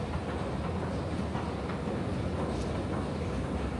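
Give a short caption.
Subway escalator running.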